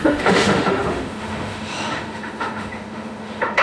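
Soft knocks of footsteps and handling, then near the end sharp clanks of metal on a stainless steel cooking pot, ringing briefly.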